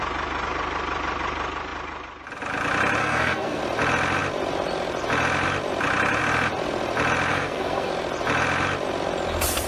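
Tractor engine sound running steadily. About two and a half seconds in it switches to a second engine recording that swells and fades roughly once a second.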